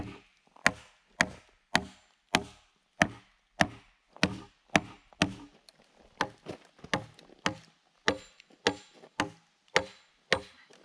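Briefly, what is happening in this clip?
Repeated hammer blows driving wedges into a log to split it lengthwise.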